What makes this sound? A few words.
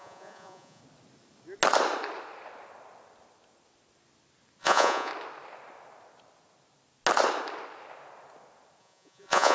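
pistol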